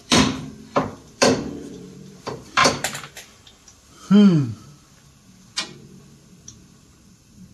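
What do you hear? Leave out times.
Metal knocks and clanks, some briefly ringing, as a coil-over shock and its mounting hardware are forced by hand into the front suspension of a Polaris Ranger 400. The parts are binding and won't seat.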